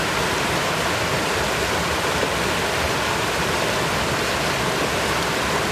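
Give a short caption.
River rapids rushing steadily over boulders, a constant whitewater hiss.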